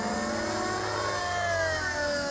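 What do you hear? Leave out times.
Gaui NX4 radio-controlled helicopter in flight, its rotor and drivetrain whine rising and falling in pitch again and again as it manoeuvres.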